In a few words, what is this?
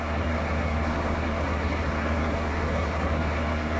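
fire truck engine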